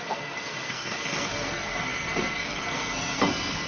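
Steady machinery noise with a thin high whine, a deeper rumble coming up about a third of the way in, and two short knocks near the end.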